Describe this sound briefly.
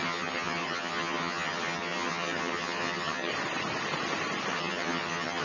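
Small waterfall, thin streams of water falling from a rocky ledge and splashing into a shallow pool: a steady, even rush of falling water, mostly bright hiss.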